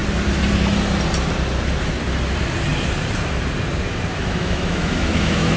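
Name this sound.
background noise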